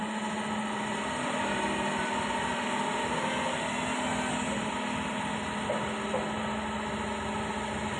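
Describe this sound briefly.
Doosan 500LCV excavator's diesel engine idling steadily.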